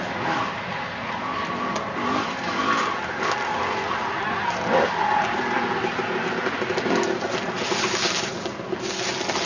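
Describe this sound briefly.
Dirt bike engine running and revving, its pitch rising and falling as the bike rides along a dirt trail, with some louder noisy stretches.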